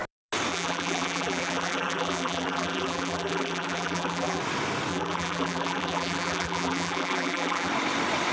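Busy street ambience: a steady wash of traffic noise with voices mixed in. The sound drops out completely for a moment just under half a second in, then runs on unchanged.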